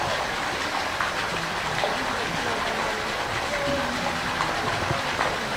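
Steady rush of running water in a zoo polar bear enclosure's pool, with faint distant voices.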